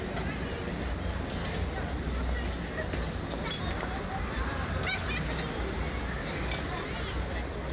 Binuaral recording of the general atmosphere.
Den Haag, Netherlands